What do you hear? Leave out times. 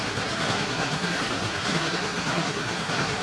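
A steam excursion train hauled by a geared Shay locomotive, running on the rails. It makes a loud, steady, dense running noise with no clear break.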